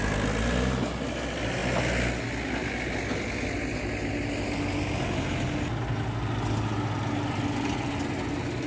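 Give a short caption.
Mahindra DI diesel tractor engine running steadily as the tractor drives, heard from the driver's seat.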